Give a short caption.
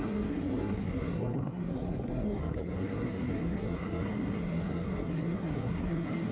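Freshly rebuilt Honda CRF450R dirt bike's single-cylinder four-stroke engine running.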